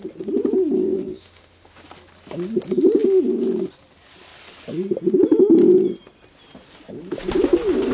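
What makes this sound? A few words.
pigeon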